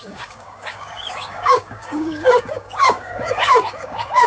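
Dogs barking and yelping, a run of about five short barks spaced under a second apart, beginning more than a second in.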